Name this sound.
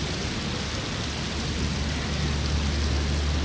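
outdoor ambience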